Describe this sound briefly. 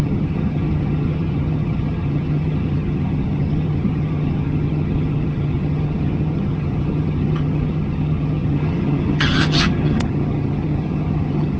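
Steady low roar inside the cabin of a Boeing 777-300ER in flight: its GE90-115B engines and rushing air heard from a window seat behind the wing.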